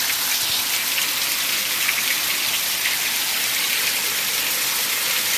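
Heavy rain pouring down steadily onto a paved street and buildings: a dense, even hiss of countless drops.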